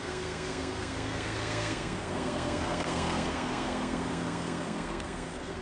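Steady background traffic noise, a low rumble and hiss that swells and fades in the middle as a vehicle passes. A single sharp click near the middle.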